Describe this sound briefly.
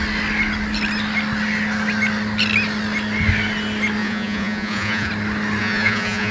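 A large roosting flock of red knots calling continuously, many short overlapping calls merging into a chatter, with a steady low hum underneath.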